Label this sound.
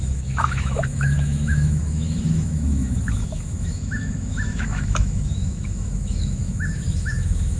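bird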